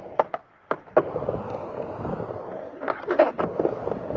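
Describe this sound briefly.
Skateboard rolling back and forth on a vert ramp, its wheels rumbling steadily.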